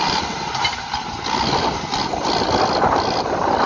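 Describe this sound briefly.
Kubota farm tractor's diesel engine running steadily under load as it drags a disc harrow and pushes soil with its front blade.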